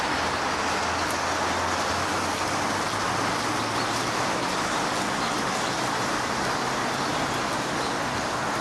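Steady hum of distant road traffic, with a low engine drone underneath and a few faint ticks.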